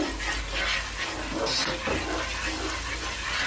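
A spatula stirring and scraping onions, garlic and curry powder around a frying pan of hot oil, over a steady sizzle. There are repeated short scrapes, with a louder one about one and a half seconds in.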